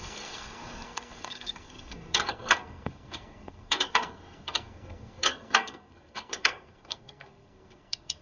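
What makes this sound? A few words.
hand tools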